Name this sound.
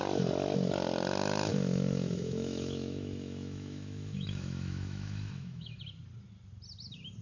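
dirt bike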